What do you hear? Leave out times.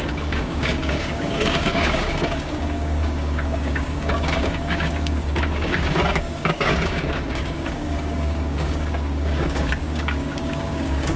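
Bobcat E45 mini excavator's diesel engine running under load, heard from the cab, a steady low drone with a higher whine that wavers as the arm and bucket work. Scattered clunks and scrapes of the bucket digging in rock.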